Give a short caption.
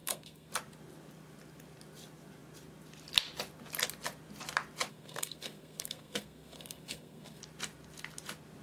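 Clear slime with eyeshadow mixed in being squished and stretched by hand, giving sharp, irregular wet clicks and pops in clusters with short pauses.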